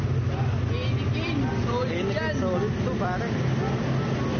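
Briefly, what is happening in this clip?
Steady low hum of a walk-in beer cooler's refrigeration fans, with indistinct voices talking underneath.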